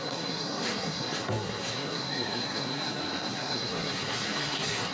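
Steady mechanical whirring hum with a thin high tone over it, and a soft knock about one and a half seconds in.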